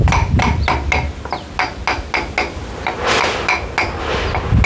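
Long wooden pestle pounding in a wooden block mortar, crushing rujak ingredients: a steady series of sharp wooden knocks, about three a second.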